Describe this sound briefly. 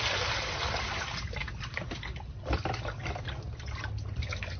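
Hands swishing and splashing in water in a plastic basin, washing something by hand.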